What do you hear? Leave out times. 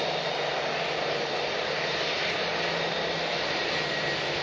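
Airliner engines running with a steady rushing noise and a few held whining tones.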